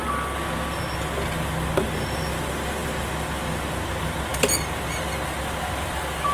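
JR West KiHa 40-series diesel railcar standing at the platform with its engine idling: a steady low rumble. A sharp click comes about four and a half seconds in.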